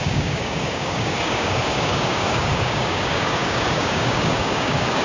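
Ocean surf washing up the beach: a steady rush of breaking and receding waves.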